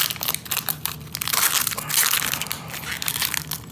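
Foil wrapper of a Pokémon TCG booster pack crinkling and crackling as it is handled and crumpled, in irregular crackles that are densest about two seconds in.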